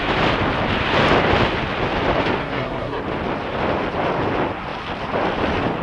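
Wind buffeting the microphone of a helmet-mounted camera while riding a mountain bike downhill, mixed with the tyres rolling over mud and leaves, a steady rushing noise.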